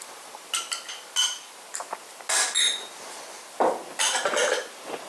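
Metal spoon clinking and scraping against a mayonnaise jar and a white ceramic bowl as mayonnaise is scooped out and knocked off the spoon. Several sharp clinks with a short ring, the loudest just under two and a half seconds in, then a softer clatter about three and a half to four and a half seconds in.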